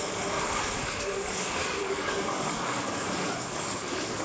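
A Deutsche Bahn ICE high-speed electric train passing through a station: a loud, steady rush of wheels on rails and air along the train. Its last car goes by near the end.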